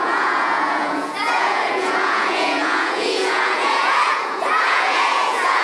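A crowd of children shouting together loudly, in repeated phrases that break off about once a second.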